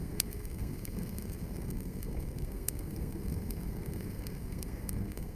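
Campfire burning shoes and a shoe rack: a steady low rumble of flames with scattered sharp crackles and pops, the sharpest about half a second in.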